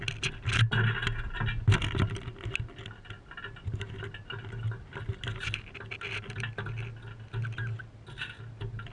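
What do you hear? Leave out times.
Crimson rosellas feeding on a seed tray close to the microphone: irregular clicks, scrapes and scratches of beaks working seed and of feet and husks on the tray's surface, with several louder knocks.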